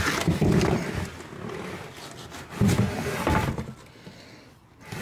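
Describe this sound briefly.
Cardboard shipping box rustling and scraping.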